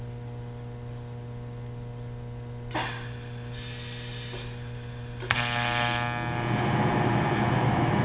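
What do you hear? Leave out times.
A steady electrical hum with a few light clicks.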